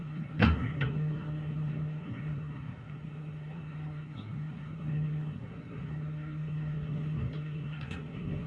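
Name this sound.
pot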